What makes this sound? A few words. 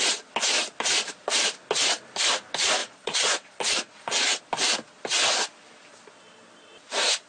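suede brush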